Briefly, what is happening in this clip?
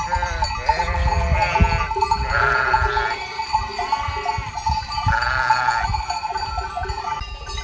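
A flock of sheep bleating in many overlapping calls, with the flock's bells ringing steadily.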